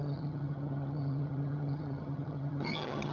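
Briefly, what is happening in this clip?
Narrow-gauge diesel locomotive with a string of empty sugar-cane wagons. A steady engine hum comes first.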